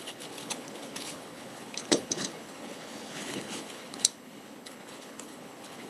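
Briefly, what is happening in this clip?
Small metal clicks and taps as the metal edge plane is handled and its blade-locking set screw is adjusted.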